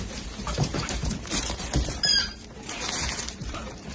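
A small dog's claws tapping and pattering on a wood-laminate floor as it trots. About two seconds in comes one short, high squeak from the squeaky toy in its mouth.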